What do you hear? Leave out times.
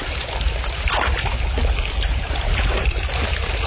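Shallow river water splashing and trickling as a hand works in it, over a steady low rumble.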